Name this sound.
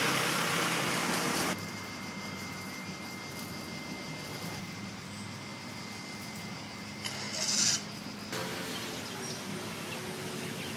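street traffic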